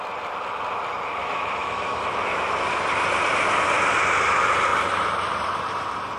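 A vehicle passing close by, unseen: a steady rushing noise that builds to a peak about four and a half seconds in and then fades away.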